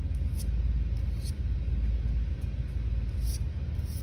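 Several short, faint strokes of a bundle of paint-dipped conifer needles brushing and dabbing on paper, over a steady low room hum.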